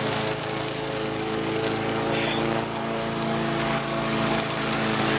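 Small walk-behind lawn mower engine, converted to run on propane, running steadily under load while the mower is pushed across the grass, with a steady hiss over the engine note.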